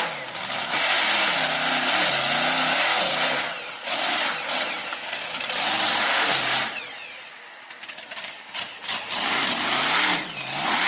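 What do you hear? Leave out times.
Monster truck's engine revving hard again and again, its pitch repeatedly climbing and falling.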